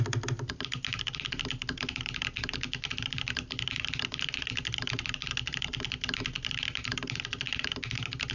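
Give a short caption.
Continuous fast typing on a Bear65 polycarbonate gasket-mount custom keyboard with lubed Bsun Holy Panda tactile switches, resting on a cork desk pad that adds a lot of desk sound. The key clicks are dense and crisp, broken by a few short pauses.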